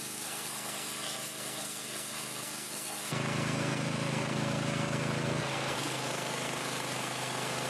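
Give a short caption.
Evolution EVO system's 6.5 hp petrol engine running steadily, driving the pressure washer while its lance sprays a water jet onto paving slabs with a steady hiss.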